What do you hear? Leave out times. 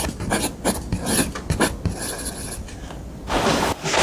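Soft handling sounds: faint light clicks and rustles.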